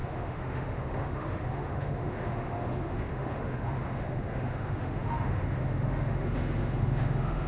At an intersection of street No. 118 with another street in a neighborhood in Phnom Penh, after a day of wandering (collecting images and recordings), we sit in creaky wicker chairs on the veranda of a corner cafe. The sun is going down; a white-robed monk comes in and passes the shopkeeper a slip of white paper, and then shuffles out.
8 October, 11:50